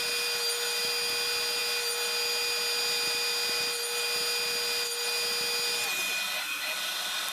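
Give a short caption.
Table saw running with a steady whine as hexagon cuts are made through a walnut blank on a crosscut sled.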